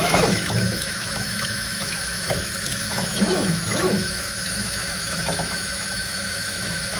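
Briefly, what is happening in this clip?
Water running and splashing in a stainless steel kitchen sink as a puppy is washed.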